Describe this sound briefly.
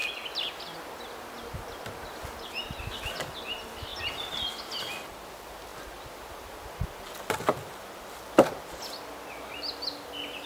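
A few single wooden knocks as long poles are thrown onto a log roof frame.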